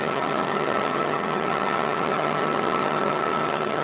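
Stationary NMBS class 11 electric locomotive running its cooling blowers: a steady whirring hum with a constant high whine over it.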